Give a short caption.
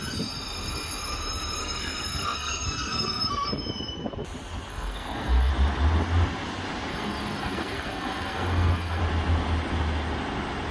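Northern Class 156 diesel multiple unit approaching and passing.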